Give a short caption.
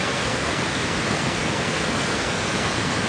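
Water rushing steadily over a low weir and down rocky rapids, a constant even rush with no changes.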